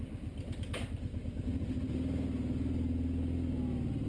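ATV engine running at low speed: it runs lower and choppier at first, then picks up steadily about one and a half seconds in, with a sharp clack about a second in.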